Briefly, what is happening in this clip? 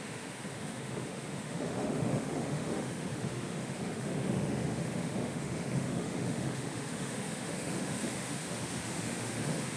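Heavy rain falling steadily on a gravel yard, a continuous hiss, with low rumbles swelling up several times.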